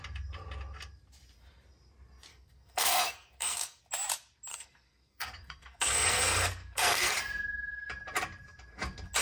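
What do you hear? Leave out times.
Hand ratchet wrench clicking as the U-bolt clamp nuts on an exhaust pipe are run down.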